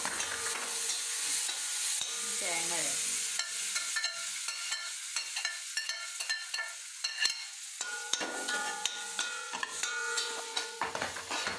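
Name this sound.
frying pan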